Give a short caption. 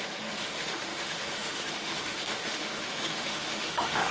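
A tomato-sauce stew of chicken, potatoes, carrots and hot dog slices sizzling and bubbling in a nonstick pan, with a steady hiss.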